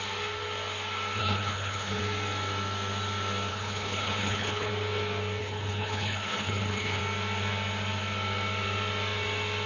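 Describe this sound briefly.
Electric 450-size RC helicopter (Forza 450, 6-cell power) hovering.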